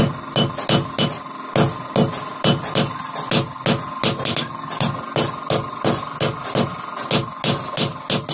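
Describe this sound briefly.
Hand hammer forging a red-hot steel knife blade on a railway-rail anvil.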